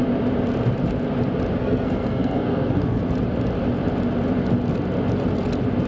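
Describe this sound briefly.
Steady in-cabin driving noise of a Suzuki Alto Turbo RS (HA36S) cruising: the hum of its small turbocharged three-cylinder engine mixed with tyre and road noise, even in level throughout.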